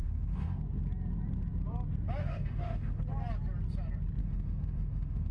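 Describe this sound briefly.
Demolition derby minivan's engine running steadily, heard from inside the stripped cab, with voices shouting over it at times.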